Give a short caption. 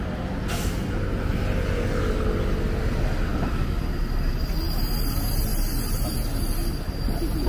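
City road traffic: a heavy vehicle's engine running close by.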